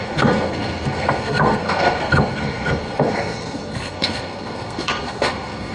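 Hand-pushed wood chisel paring thin layers out of a notch in a wooden timber: a string of sharp clicks about once a second, with scraping between strokes.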